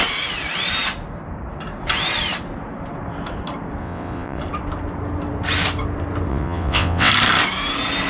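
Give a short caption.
Power drill driving screws into wooden boards in several short bursts, some starting with a rising whine, with knocks and clicks of the boards being handled in between.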